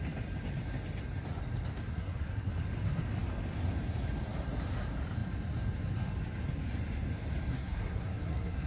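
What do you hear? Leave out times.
CN double-stack intermodal freight train's container well cars rolling past: a loud, steady rumble of steel wheels on rail.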